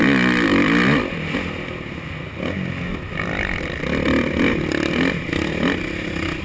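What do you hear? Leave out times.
Motocross bike engine heard close up from the rider's helmet, revving up and easing off over and over as it accelerates and slows around the track, its pitch sweeping up and down.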